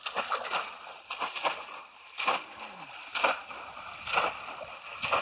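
Bamboo polo fish traps being plunged into and lifted out of shallow water over and over, a splash and a rush of water running off the trap about once a second.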